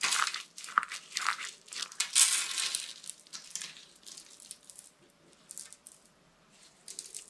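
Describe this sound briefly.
Dry soap crushed in bare hands.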